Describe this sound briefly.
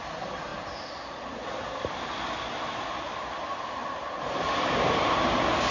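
Muni Metro light-rail train running into an underground station platform and slowing to a stop.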